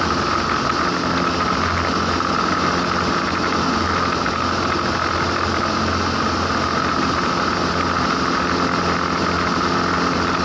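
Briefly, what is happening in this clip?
Ultralight aircraft's piston engine and propeller running steadily in cruise, a constant loud drone heard from inside the cockpit.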